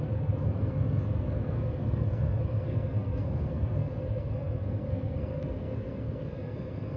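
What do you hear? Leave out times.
Tram running along its track, heard from inside the car.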